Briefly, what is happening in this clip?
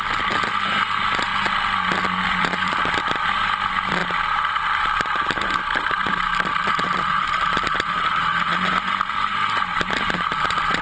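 Dirt bike engine running hard while riding, heard up close from a camera on the bike, its pitch rising and falling a little with the throttle.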